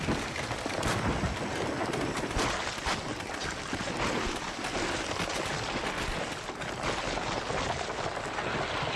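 Lava flowing into seawater underwater, crackling densely with a steady stream of sharp pops and bangs: steam explosions as the cold water quenches the molten rock.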